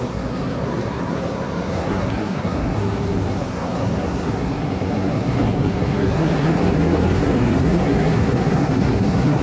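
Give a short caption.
City street traffic noise: steady road noise.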